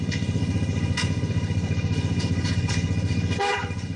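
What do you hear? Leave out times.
Newly fitted Denso snail horns on a Vespa Matic scooter, sounded in a test after installation.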